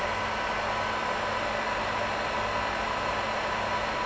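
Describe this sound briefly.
Electric heat gun running steadily, its fan blowing hot air with a faint motor whine as it shrinks heat-shrink tube over a clevis.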